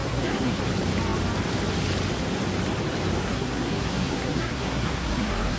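Steady rush of wind on the microphone and water noise, under a low hum of boat engines; another engine note comes in near the end.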